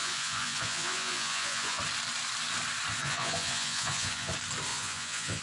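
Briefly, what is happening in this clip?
Chicken and vegetables sizzling in a frying pan while a spatula stirs and scrapes through them.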